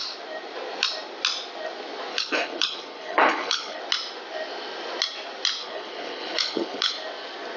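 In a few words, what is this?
clicks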